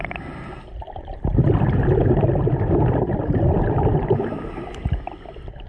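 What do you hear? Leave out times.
Scuba diver breathing underwater through a regulator.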